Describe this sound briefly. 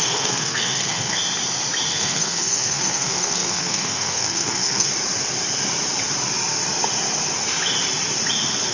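Steady, high-pitched drone of insects, with several short runs of quick chirps.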